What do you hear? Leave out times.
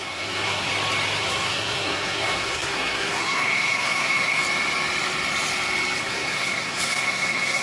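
Crane truck's engine running steadily.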